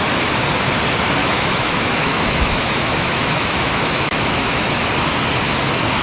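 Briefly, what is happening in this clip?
Waterfall.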